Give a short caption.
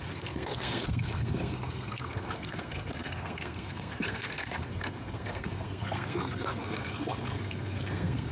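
Fishing tackle being handled while baiting a hook: scattered light clicks and taps with small water trickles, over a faint steady high-pitched whine.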